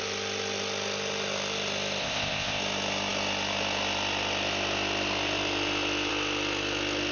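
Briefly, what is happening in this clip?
Milwaukee M12 FUEL FJS cordless brushless jigsaw running steadily with its dust blower switched on, sawing through MDF.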